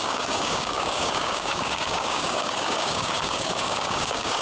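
A sled sliding fast down a packed-snow track: a steady crackling, scraping hiss of snow under the sled.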